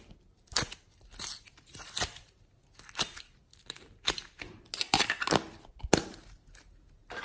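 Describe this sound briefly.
Soft modelling clay squeezed and pulled apart by hand, giving runs of sticky crackling and tearing sounds.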